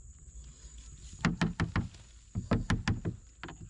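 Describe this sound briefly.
A handheld vacuum's plastic-framed pleated cartridge filter knocked against the inside of a plastic wheelie bin to shake the dust out. It goes in about five quick runs of several sharp taps each, with short pauses between.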